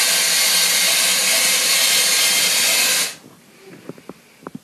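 Steady hiss of water running from a tap, which stops abruptly about three seconds in, leaving a few faint ticks.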